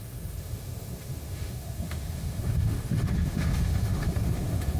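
Low rumble of a car on the move, heard from inside the cabin, growing louder about three seconds in, with a few faint clicks.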